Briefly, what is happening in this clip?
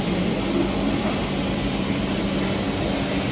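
Steady low mechanical hum, with a few constant low tones, of the kind made by an aquarium hall's pumps and ventilation.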